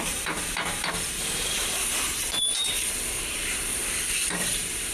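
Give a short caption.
Scattered metallic clicks and clinks of tools and bolts being handled at a boom truck's hydraulic cylinder pin mount, over a steady hiss.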